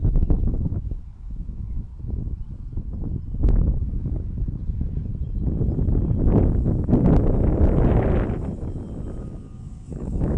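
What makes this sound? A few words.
wind noise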